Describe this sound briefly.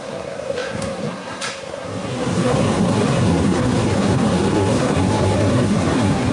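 Hydraulic press's pump motor running steadily while the ram compresses brake-lining mix in a mould.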